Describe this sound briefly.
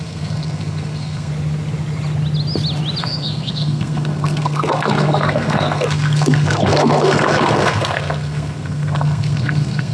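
Water splashing and trickling around a fishing kayak.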